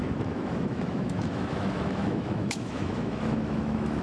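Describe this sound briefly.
Steady low outdoor rumble.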